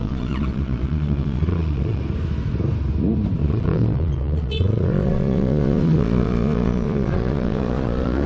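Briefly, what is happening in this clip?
Sport motorcycle engine pulling away and accelerating, its revs climbing and dropping back repeatedly as it goes up through the gears, over a steady rush of wind noise.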